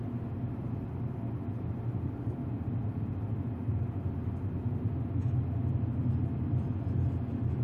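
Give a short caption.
Cabin running noise of a Tobu 500 series Revaty limited-express train, a steady low rumble that gradually eases as the train slows for its next stop.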